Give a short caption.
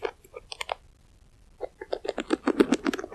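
Fingertips raking across the wooden pins of a wooden paddle hairbrush held close to a microphone, making a dense crackly scratching.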